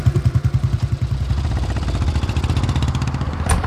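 Motorcycle engine running under way, a fast even thumping that smooths into a steadier note after about a second and a half. A single sharp click near the end.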